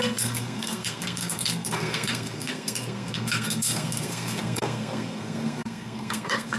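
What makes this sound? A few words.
screwdriver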